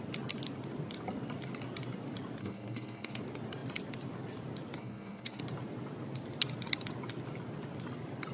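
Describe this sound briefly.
Sleet or rain drops ticking on the outdoor camera's housing.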